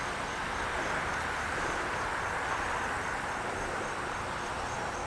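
Crickets chirping steadily, a faint evenly repeating chirp over an even hiss of outdoor background noise.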